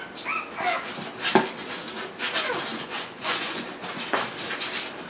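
One-month-old puppies whimpering and yipping faintly in a few short high squeaks, with scattered light scratches and clicks of small paws moving about.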